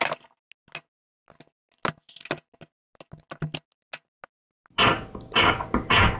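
Scattered light clicks and short scrapes. Then, from about four and a half seconds in, loud rhythmic scratching strokes about two a second: an instant lottery scratch card (Speetto) being scratched off.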